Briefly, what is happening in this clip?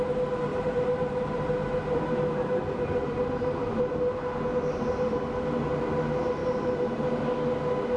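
Passenger train hauled by an SS8 electric locomotive running through the station.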